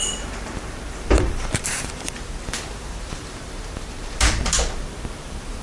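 A few sharp knocks and clicks in a quiet room: a loud one about a second in, three lighter clicks soon after, then two more knocks close together later on.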